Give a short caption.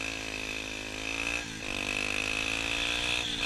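Dirt bike engine under way, revving up and easing off as the rider changes speed.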